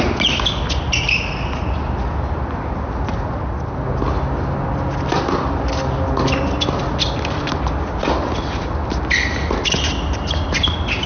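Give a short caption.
Tennis rally on a hard court.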